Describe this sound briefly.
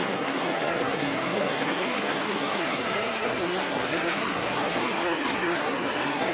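Ocean surf on a beach: a steady rush of wave noise with no single break standing out.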